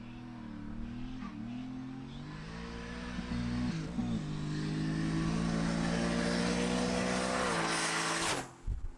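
Turbocharged 5.3-litre LS V8 in a 1968 Pontiac GTO accelerating hard, its engine pitch climbing and dipping twice as the Turbo 400 automatic upshifts. The sound drops away suddenly near the end as the car goes past.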